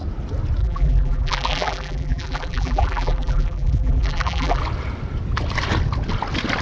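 Wind buffeting the microphone, with water splashing in several short bursts as a hooked trevally thrashes at the surface beside the kayak.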